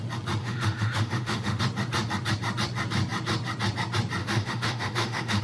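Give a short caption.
A round file rasping back and forth in a groove on the top rail of a Zoraki HP-01 air pistol.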